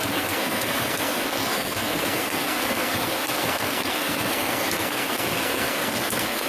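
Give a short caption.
Steady rain falling, with many sharp little ticks of single drops striking close by.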